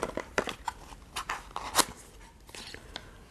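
Fingers prying open a cardboard advent calendar door and opening the small cardboard box inside: a scattered string of sharp clicks, taps and crackles of card.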